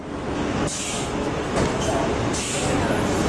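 Steady curbside traffic noise with a large vehicle's engine running close by, broken by several short hisses.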